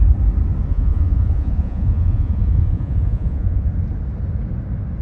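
Low, steady rumble of a large aircraft's engines passing overhead, easing off a little in the second half.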